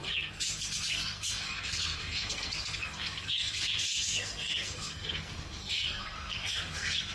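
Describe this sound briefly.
Aviary birds, among them cockatiels, chirping and squawking.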